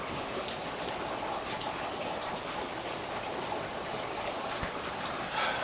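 Steady rain falling, an even hiss with faint scattered drop ticks.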